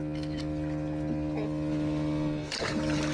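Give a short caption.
Skiff's small outboard motor idling with a steady hum.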